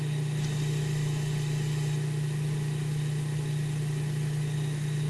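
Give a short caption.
Food processor with a metal blade running continuously, a steady motor hum that holds one speed, as it works chicken flour, fat and water into a dough until the dough forms a ball.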